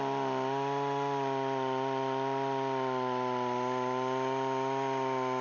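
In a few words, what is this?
chainsaw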